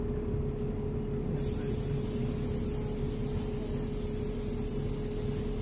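Optare Solo bus heard from inside, its engine running with a steady drone and a constant whine. About one and a half seconds in, a hiss of air from the bus's air system starts suddenly and runs on for about five seconds before cutting off.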